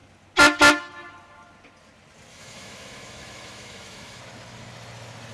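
Two short honks of the 1967 Ford C550 cab-over truck's horn about half a second in, then, from about two and a half seconds in, the truck's 292 Y-block V8 running steadily and growing slightly louder as the truck pulls away.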